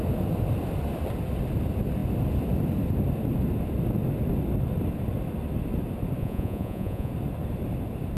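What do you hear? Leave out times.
Steady road and wind rumble from a car driving.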